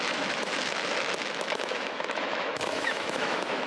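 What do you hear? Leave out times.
Fireworks display.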